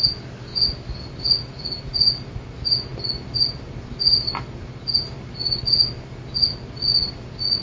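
A cricket chirping faintly, short high chirps repeating about twice a second, over a low steady hum. A faint click about four and a half seconds in.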